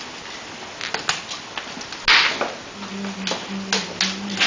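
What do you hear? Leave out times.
Wood fire crackling in a cast-iron cooking stove's firebox: sharp, irregular pops and clicks at uneven intervals, a few of them louder.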